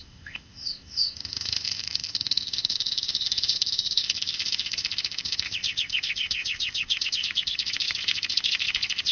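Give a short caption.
Canary singing: long rolling trills and quick strings of high repeated notes.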